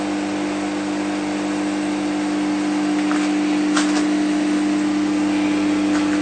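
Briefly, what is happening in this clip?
Reef aquarium equipment running: a steady electrical hum over an even hiss of moving water.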